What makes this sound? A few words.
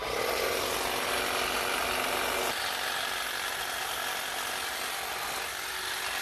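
hedge trimmer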